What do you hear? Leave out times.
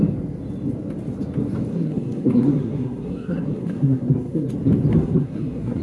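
Low, uneven rumble of a Stadler FLIRT diesel train heard from inside the passenger car as it runs along the track, with a few sharp clicks from the wheels over the rails.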